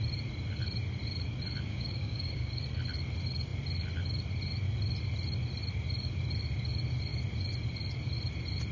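Steady night chorus of calling insects or frogs, a high pulsing trill repeating a few times a second over a steady high whine. A low hum runs underneath.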